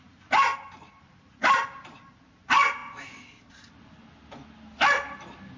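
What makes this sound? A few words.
dog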